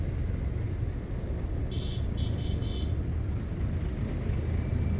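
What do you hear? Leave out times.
Steady rumble of a scooter ride in dense heavy traffic.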